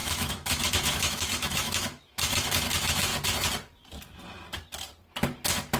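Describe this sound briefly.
Triumph Tippa portable manual typewriter. Softer scattered clicks come first as a sheet of paper is wound into the platen.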